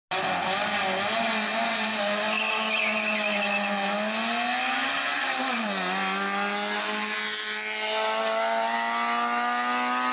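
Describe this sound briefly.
Citroen AX race car's engine accelerating hard uphill.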